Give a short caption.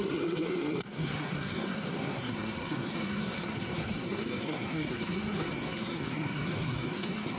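Samosas deep-frying in hot oil in a large iron kadai over a burner.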